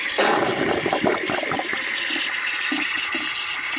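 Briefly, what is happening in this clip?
Restored 1930s cast-iron cistern flushing: water rushing and swirling down through the siphon outlet.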